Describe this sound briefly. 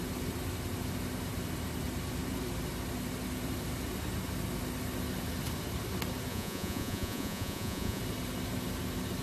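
Car engine idling, heard from inside the car: a steady hum.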